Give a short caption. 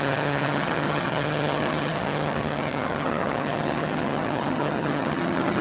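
Steady rushing of wind and street traffic with a faint low hum, as a tram comes along the track towards the microphone.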